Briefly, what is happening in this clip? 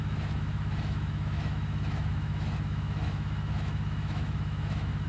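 Tractor engine running steadily under power, driving an old Belsaw circular sawmill through its PTO, with the big blade spinning free and not cutting.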